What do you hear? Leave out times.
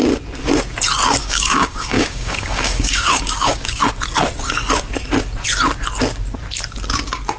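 Carbonated ice being bitten and chewed close to a small clip-on microphone: a dense, continuous run of sharp crunches and crackles, bite after bite.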